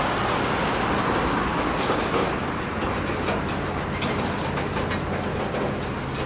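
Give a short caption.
Freight train cars rolling past: a steady rumble of steel wheels on rail with a few irregular clicks as wheels cross rail joints.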